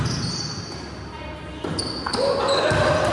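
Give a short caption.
Volleyball being struck during a rally.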